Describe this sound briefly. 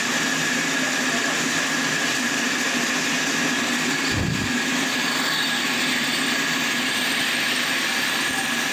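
Band sawmill running and cutting lengthwise through a large log: a steady machine noise of motor and blade, with a constant high-pitched tone over a lower hum.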